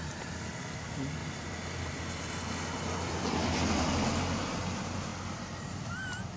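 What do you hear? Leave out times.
Steady road traffic noise with a low hum.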